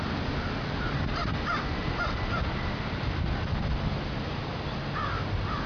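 A mob of crows cawing, several calls a second or two in and a few more near the end, over a steady low rumble.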